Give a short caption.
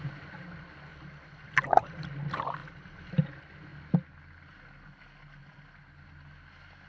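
Vehicle engine running faintly and steadily.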